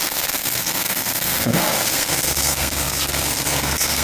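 Chopped onions frying in hot oil in a stainless-steel kadai: a steady sizzle. A metal spatula gives a couple of short knocks against the pan, one about one and a half seconds in and one near the end.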